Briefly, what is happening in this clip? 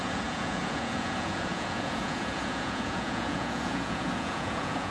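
Steady road and engine noise heard inside a moving vehicle's cabin at highway speed.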